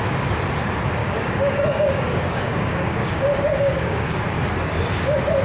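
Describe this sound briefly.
A dove cooing in the background.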